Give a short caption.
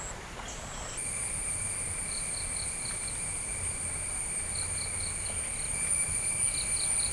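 Insects shrilling: a steady high-pitched drone with a fainter lower tone under it, broken by several short runs of rapid chirps.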